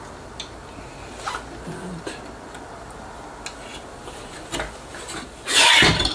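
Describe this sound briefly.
Handling noise from a large circuit board on a workbench: scattered small clicks and taps as a new capacitor is fitted.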